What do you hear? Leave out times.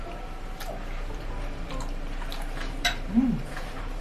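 Close-up eating sounds.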